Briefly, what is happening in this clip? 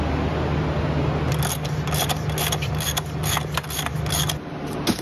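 A workshop heater runs with a steady hum.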